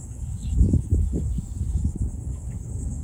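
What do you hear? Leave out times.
A steady, high-pitched chorus of insects buzzing in the marsh, with a fine rapid pulse, over a few louder low rumbles that swell and fade.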